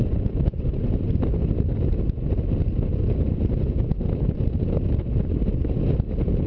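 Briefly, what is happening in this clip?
Steady low wind rush and rumble of a Honda Gold Wing touring motorcycle riding at an even cruising speed, heard from a camera mounted behind its windscreen.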